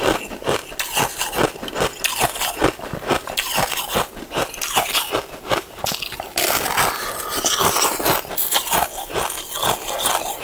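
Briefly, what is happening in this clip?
Close-up biting and chewing of a translucent pink sweet, with dense, irregular crisp crunches and crackles throughout.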